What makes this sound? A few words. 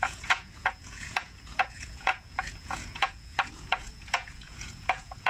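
water buffalo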